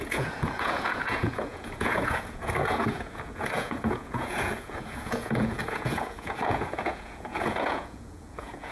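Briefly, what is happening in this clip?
Cardboard packaging being handled as a box is opened: the lid lifted off, flaps folded back and a cardboard insert lifted out, with irregular scrapes, rustles and knocks.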